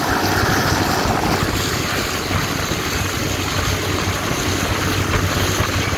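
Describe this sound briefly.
A moving passenger train heard from an open carriage window: wind buffets the microphone over the steady rumble of the running train, with a low hum underneath. A few faint clicks come through now and then.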